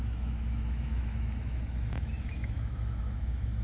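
Steady low rumble of street traffic, with a faint short chirp a little over two seconds in.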